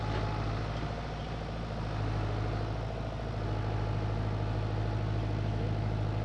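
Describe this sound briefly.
Farm tractor's diesel engine running steadily at low speed as it slowly tows a trailer.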